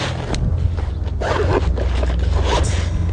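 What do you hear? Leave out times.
Zip of a black nylon tripod bag being worked, several rasping, scraping strokes, over a steady low rumble.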